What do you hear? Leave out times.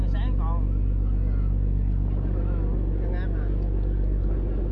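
Fishing trawler's inboard engine running steadily, a loud low drone that does not change, with voices talking briefly over it now and then.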